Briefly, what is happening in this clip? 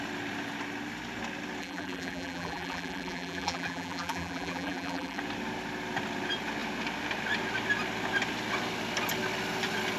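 Kubota KH-027 mini excavator's diesel engine running steadily while it works, spreading and levelling soil with its bucket and blade.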